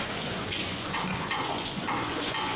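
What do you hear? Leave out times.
A pig eating from a trough: irregular wet chomping and crunching clicks over a steady hiss.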